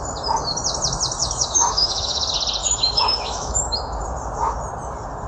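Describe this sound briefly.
Songbirds singing outdoors, a mix of warbling phrases and fast trills, over steady low background noise.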